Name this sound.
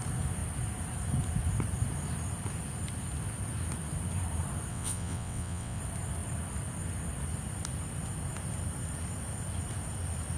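wood fire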